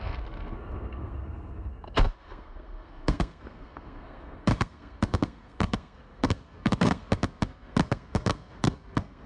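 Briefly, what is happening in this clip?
Aerial fireworks display.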